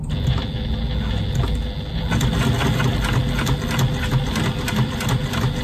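Electric domestic sewing machine stitching through faux leather laid on 2 mm headliner foam. The motor starts a moment in and runs steadily, with a fast, even rattle of needle strokes over a steady hum.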